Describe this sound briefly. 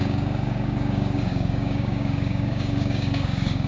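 Lawn mower running steadily while mowing, a constant engine hum.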